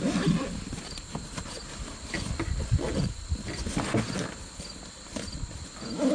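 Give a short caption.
Rustling and scattered light knocks of a nylon sling backpack and its contents being handled, over a faint steady chirring of insects.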